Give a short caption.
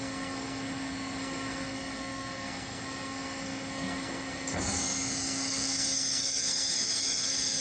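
Doosan DCM 2740 CNC bridge mill running, a steady machine hum with several held tones as its ram and head move.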